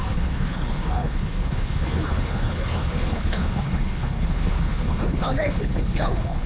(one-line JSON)
{"title": "東協第一廣場, Taichung City - the mall", "date": "2016-09-06 16:35:00", "description": "the mall, Walking in different shops, Traffic Sound", "latitude": "24.14", "longitude": "120.68", "altitude": "93", "timezone": "Asia/Taipei"}